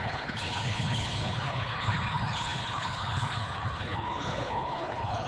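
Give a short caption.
Game sounds of a basketball being dribbled and bounced on a hardwood gym floor, with players and spectators calling out, echoing in a large hall.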